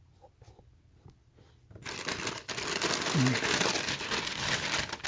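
Tissue paper crinkling and rustling as it is pulled and crumpled out of a shoebox. It starts about two seconds in, after a few faint handling clicks, and runs dense and loud to the end.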